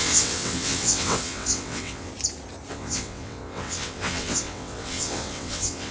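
Footsteps on a dry dirt path and reed stems and leaves rustling as someone pushes through a cane thicket, with irregular crackles, the loudest just after the start. Over it a short high chirp repeats about every two-thirds of a second.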